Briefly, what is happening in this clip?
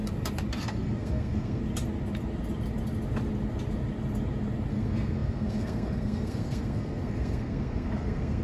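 Cabin noise of an Airbus A350-941 taxiing: a steady low rumble of its Rolls-Royce Trent XWB engines at taxi power and the rolling airframe.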